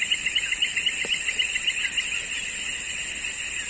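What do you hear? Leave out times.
Steady chorus of insects chirring.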